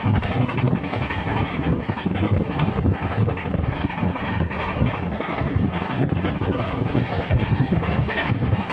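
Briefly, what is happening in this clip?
Janshatabdi Express passenger train running on the track: a loud, steady rumble of wheels on the rails, with a dense run of small clicks.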